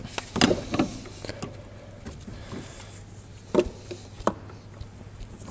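Hands in work gloves handling the supercharger's metal boost pipe and its silicone hose coupler while pushing it into place: scattered rubbing and a few short knocks, the sharpest about four seconds in, over a steady low hum.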